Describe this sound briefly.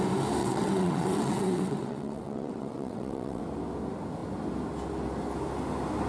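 Large diesel vehicles, a coach bus and heavy trucks, passing close on a road with their engines running over steady traffic noise.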